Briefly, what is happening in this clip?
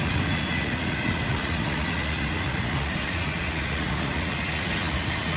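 Double-stack intermodal freight train rolling past: a steady rumble of steel wheels on rail, with thin, steady high squeals from the wheels.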